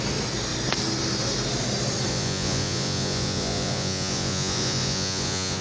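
Toyota HiAce electric fan motor running steadily: an even rush of air with a low hum underneath. It is the newly fitted replacement motor, running without vibration.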